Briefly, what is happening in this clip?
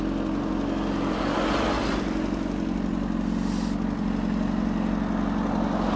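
Honda CBR1000RR inline-four engine idling steadily in traffic.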